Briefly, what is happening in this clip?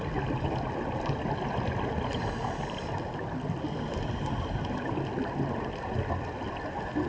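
Underwater ambience picked up by a camera in its waterproof housing: a steady muffled wash of water with many faint scattered clicks.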